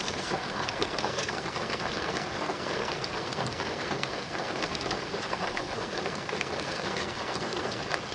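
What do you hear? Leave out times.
Light rain falling, a faint steady patter with an occasional single drop ticking.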